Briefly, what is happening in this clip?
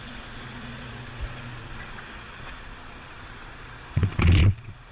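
1976 Honda XL175's single-cylinder four-stroke engine running as the bike rolls up to a stop.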